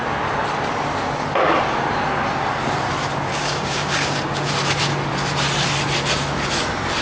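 A single sharp knock about one and a half seconds in, then a cloth rubbing in repeated short strokes over the metal tailstock of a wood lathe as it is wiped clean.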